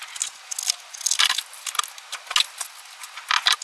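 Cardboard template being folded and creased by hand around short steel pipe pieces: a few sharp crinkles and light knocks of the pipe, the loudest about one and a half seconds in.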